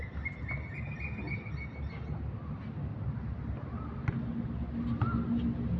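Outdoor ambience: birds chirping in short rising-and-falling calls, over a steady engine hum of traffic that grows in the second half, with a couple of faint taps.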